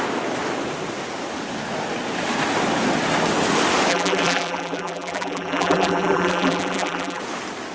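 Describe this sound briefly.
Small waves breaking and washing up over rocks and pebbles at the water's edge.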